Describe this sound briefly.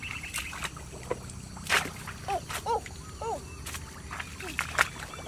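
Feet wading and sloshing through shallow muddy water, with scattered sharp splashes and knocks over a low steady rumble like wind on the microphone. A few short high-pitched calls break in now and then.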